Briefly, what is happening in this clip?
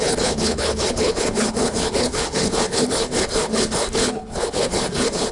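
Coconut flesh being grated by hand on a flat metal grater: fast, even rasping strokes with a few brief pauses.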